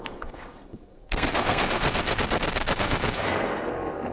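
AK-pattern rifle firing a fully automatic burst of about two seconds, at roughly ten shots a second, starting a little over a second in. The burst ends in a long echoing tail. Before it, the echo of an earlier shot dies away.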